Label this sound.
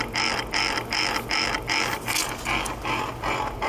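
electric motor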